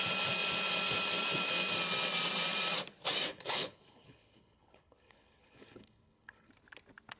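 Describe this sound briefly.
Cordless drill with a step bit boring through a thin metal plate: a few short trigger bursts.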